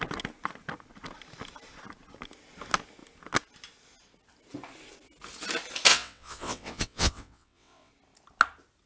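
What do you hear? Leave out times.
Handling noise from a camera being fitted onto its mount and set in place: continuous rustling and scraping with many small clicks and knocks.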